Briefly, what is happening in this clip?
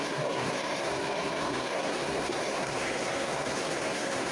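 A stream running: a steady, even rush of water with no breaks.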